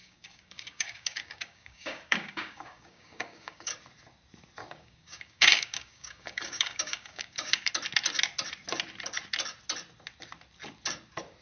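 Plastic and metal clicking, scraping and rattling as the black intake adapter on a Briggs & Stratton carburetor is twisted and worked loose by hand. The loudest is a sharp clatter about halfway through, followed by a dense run of small clicks.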